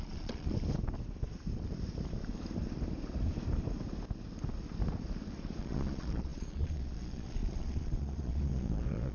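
Wind buffeting the microphone in gusts, with water rushing along the hulls of a Hobie 20 catamaran under sail.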